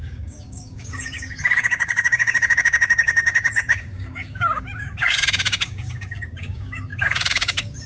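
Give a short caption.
White-crested laughingthrush (poksay jambul) singing in full voice.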